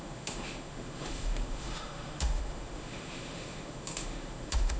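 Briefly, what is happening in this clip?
Computer keyboard keys and mouse buttons clicking: about ten quiet single clicks spread irregularly.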